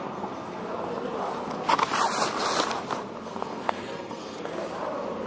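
A brief rustling scrape close to the microphone, about one and a half seconds in and lasting about a second, the kind of noise made by handling the camera or clothing rubbing against it. It sits over a steady background murmur of people.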